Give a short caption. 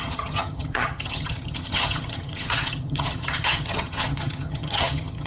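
A hockey trading-card pack's wrapper being slit open and crinkled as the cards are pulled out: a string of short, crisp crackles and rustles over a low hum.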